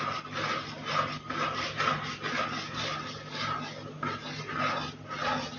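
Metal spoon scraping and stirring through thick coconut milk in an aluminium pan, in a rhythm of about two strokes a second, as the milk is cooked down for coconut oil.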